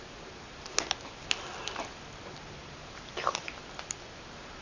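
A kitten playing with a beaded string toy: a few short, light clicks and rustles, irregularly spaced, with a small cluster about three and a half seconds in.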